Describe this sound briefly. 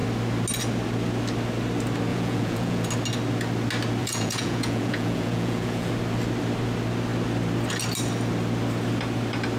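Metal hand tools clicking and clinking against the valve train of a Paccar MX-13 diesel during a valve adjustment: a dozen or so scattered sharp clinks.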